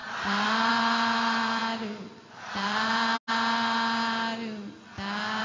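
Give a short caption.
A voice chanting a Burmese Buddhist verse of loving-kindness and merit-sharing, in long drawn-out notes held almost on one pitch.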